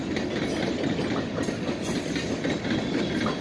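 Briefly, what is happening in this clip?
Freight train cars (autoracks, covered hoppers and boxcars) rolling past at speed: a continuous rumble of steel wheels on rail, broken by a steady run of clacks as the wheels cross the rail joints.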